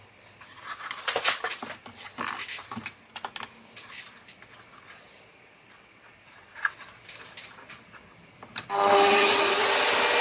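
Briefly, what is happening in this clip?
Scattered clicks, scrapes and rubbing as tools and a piece of wood are handled on the drill stand's metal table.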